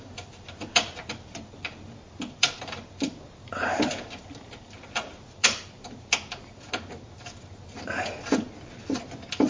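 Ratchet wrench clicking in short, irregular strokes while running down a 9/16 nut, with small metallic knocks and scuffs of the tool against the bracket.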